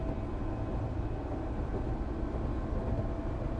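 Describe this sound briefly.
Running sound of a JR 205 series 600-subseries electric train, heard from inside the car: a steady heavy rumble of wheels on rail, with the whine of the traction motors and gears climbing slowly in pitch as the train gathers speed.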